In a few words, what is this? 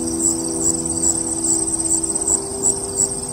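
insect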